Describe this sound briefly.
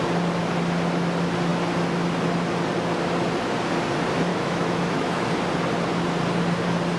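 Steady electrical hum of a stationary electric train (TEMU2000 Puyuma set) at the platform, a low drone with higher overtones.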